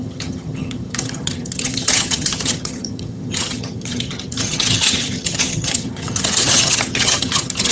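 Plastic bag crinkling and rustling as it is handled, in irregular crackles that grow louder in the second half.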